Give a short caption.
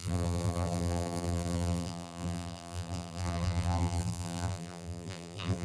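Butane kitchen blowtorch flame running onto sauce-coated chicken in a frying pan, with a wooden spatula stirring and scraping through the sauce.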